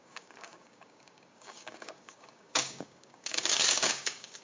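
A tarot deck being riffle-shuffled on a wooden table. A few soft card taps come first, then a sharp snap, then a dense, fast fluttering riffle a little after the middle, and the deck is bridged back together near the end.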